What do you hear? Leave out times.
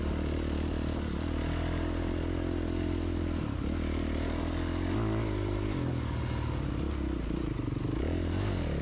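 Honda CRF300 enduro motorcycle engine running under way, its pitch rising and falling as the throttle is worked.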